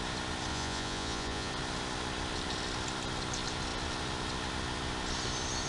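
Steady low hum with faint hiss, the background noise of a recitation recording between phrases, with a faint high wavering whine near the end.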